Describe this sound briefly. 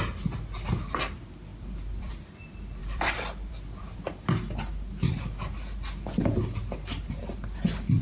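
An adult cat and a kitten scuffling inside a cardboard box.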